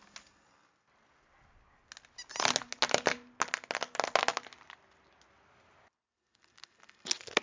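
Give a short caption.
A car tyre crushing a series of small objects, including an Orbeez-covered glove, a filled balloon and a sweets packet.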